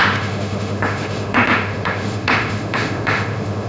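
Writing on a lecture board: a quick, uneven run of sharp taps and short scratchy strokes as symbols are written.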